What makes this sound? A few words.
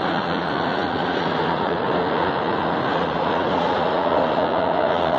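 subway train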